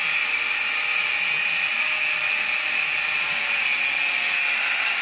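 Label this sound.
power tool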